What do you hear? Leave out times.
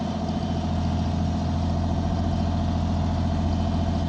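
Kubota U35-4 mini excavator's diesel engine running steadily.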